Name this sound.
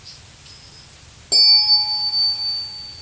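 tuning fork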